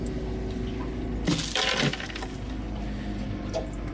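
A sharp knock about one and a half seconds in, then a brief rattle and clink of ice, as a tautog is dropped onto crushed ice in a cooler. A steady low hum runs underneath.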